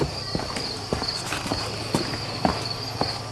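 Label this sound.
footsteps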